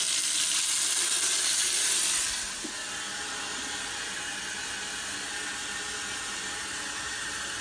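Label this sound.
kitchen faucet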